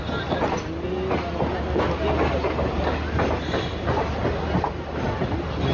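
Wheels of a moving passenger train clattering over rail joints and points, with a steady low rumble and rapid irregular clicks, heard from an open coach door.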